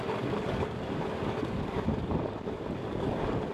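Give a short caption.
Ride-on miniature railway locomotive running steadily along the track, heard close up from its front end.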